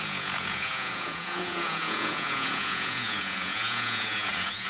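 Dremel rotary tool with a cut-off disc cutting into the plastic housing of a windscreen washer pump motor: a steady high whine whose pitch sags and recovers as the disc bites, dipping most sharply near the end.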